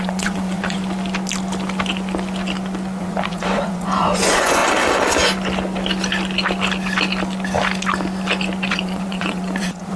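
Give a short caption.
Close-miked chewing with many small wet clicks.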